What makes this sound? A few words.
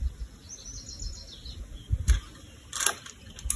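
bird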